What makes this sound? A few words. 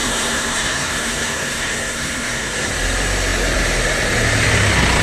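engine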